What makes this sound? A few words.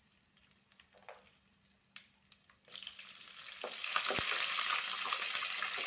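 frying food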